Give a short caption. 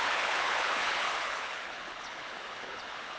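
Shallow creek water rushing steadily over a flat rock shoal.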